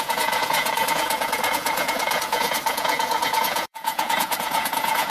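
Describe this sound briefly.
Belt-and-flywheel generator rig running steadily.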